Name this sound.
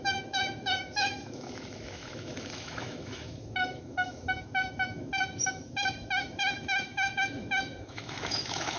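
coot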